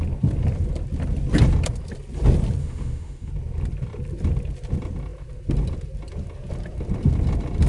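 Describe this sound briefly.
A 4x4 driving over a rough dirt trail.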